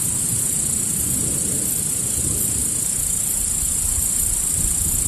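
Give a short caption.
Thunderstorm at night.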